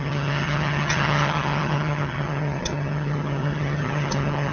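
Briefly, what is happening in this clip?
A steady low machine hum with a hiss under it, and a few faint sharp clicks as metal tweezers handle small parts and a flex connector on a phone's circuit board.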